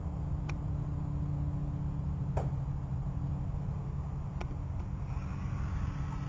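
Steady low outdoor rumble with a faint steady hum and a few sharp clicks; near the end the EasyStar's brushless 400F electric motor whines up quickly in pitch and holds there as the throttle is opened.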